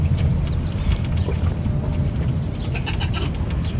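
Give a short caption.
A young goat kid mouthing and chewing a feeding bottle's rubber nipple, making faint scattered mouth sounds. It is not yet latched on and sucking. Under it runs a steady low rumble of wind on the microphone.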